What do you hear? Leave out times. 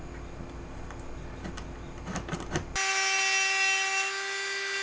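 Light scratching and ticking of a small pointed hand tool working on a wooden lure body.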